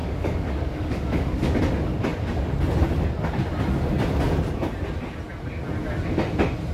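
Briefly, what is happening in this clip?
Inside a moving electric commuter train: the steady rumble of the carriage, with the clickety-clack of wheels running over rail joints.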